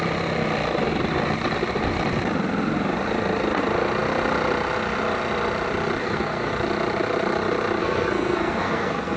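A motor running steadily for about ten seconds, starting and stopping abruptly, with one sharp click about three and a half seconds in.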